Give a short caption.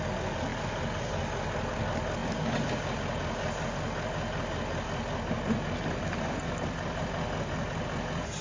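Heavy off-road trial trucks' diesel engines running as they crawl over rocks.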